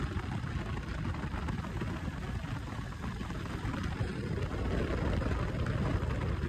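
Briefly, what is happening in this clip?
Steady rumble of wind and road noise from a sport motorcycle ridden at speed, the wind buffeting the microphone.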